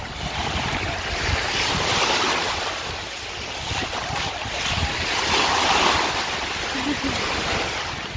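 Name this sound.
sea waves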